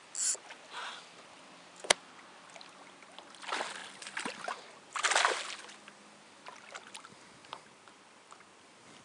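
A hooked largemouth bass splashing and thrashing at the surface beside the boat as it is landed by hand, in short bursts with the biggest splash about five seconds in. A single sharp click sounds a little before two seconds in.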